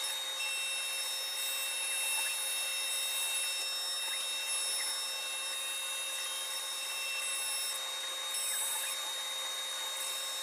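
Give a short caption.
Shapeoko XXL CNC router's spindle running with a steady high whine as its bit carves grooves into painted plywood.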